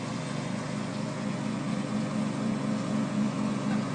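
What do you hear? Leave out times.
Riding lawn tractor's engine running steadily while mowing grass.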